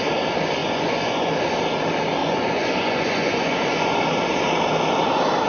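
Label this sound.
gas torch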